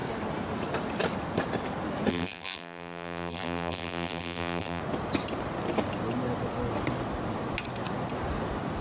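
Ice tool picks tapping and scraping on rock as a dry-tooling climber hooks holds: scattered sharp metallic clicks, the loudest about two seconds in.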